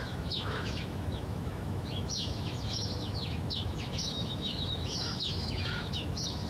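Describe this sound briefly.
Songbirds chirping.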